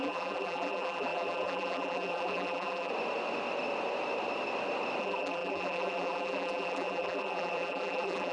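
Steady flight-deck noise of an MD-82 airliner on approach: an even rush of airflow with a constant high-pitched whine.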